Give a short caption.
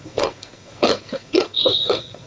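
Close-miked mouth chewing a bite of Amul Rajbhog kulfi ice cream bar.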